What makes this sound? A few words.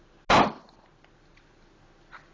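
handgun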